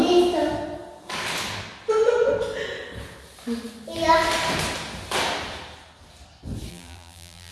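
A small child's high-pitched voice, vocalizing in short bursts without clear words, with a few dull thumps, one about a second in and one near the end.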